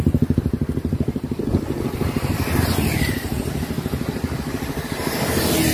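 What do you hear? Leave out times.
Motorcycles passing close on the road.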